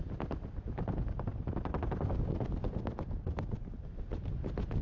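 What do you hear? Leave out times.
Wind buffeting a helmet camera's microphone during a parachute descent under an open canopy, with an irregular run of sharp crackling pops and flaps.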